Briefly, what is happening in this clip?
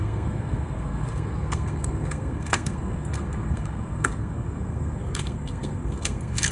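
Irregular light clicks and taps: a blue jay handling in-shell peanuts on a plastic tray feeder, over a steady low hum.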